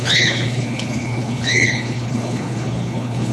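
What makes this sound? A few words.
cougar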